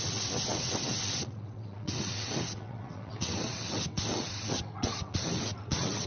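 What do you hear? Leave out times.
Air spray gun hissing in short bursts that start and stop many times as paint is sprayed.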